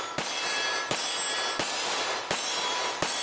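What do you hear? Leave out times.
9mm cartridges clicking one by one into a steel 17-round pistol magazine pressed with an UpLULA loader.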